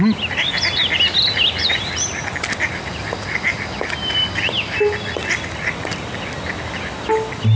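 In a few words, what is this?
whimper and birds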